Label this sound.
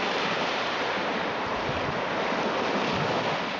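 sea waves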